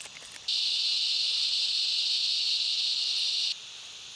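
Loud, steady, high insect buzz that starts abruptly under a second in and cuts off abruptly about three seconds later. A brief crinkle of a plastic packet comes right at the start.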